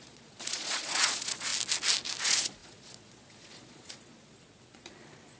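Cat's fur rubbing against the phone's microphone: a scratchy rubbing noise, close and loud, starting about half a second in and lasting about two seconds. A few faint ticks follow.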